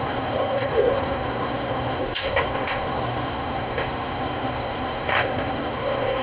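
Kitchenware clinking and tapping a few times, the loudest clink about two seconds in, over a steady electrical hum, with faint voices in the background.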